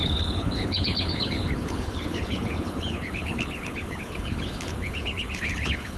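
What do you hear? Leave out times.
Mute swan cygnets peeping: many short, high cheeps in quick runs over a low steady rumble.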